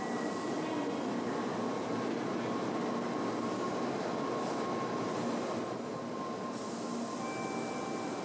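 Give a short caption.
N700-series Shinkansen train cars running past along the platform: a steady, loud rush of rolling wheels and running gear, with thin high whines coming and going.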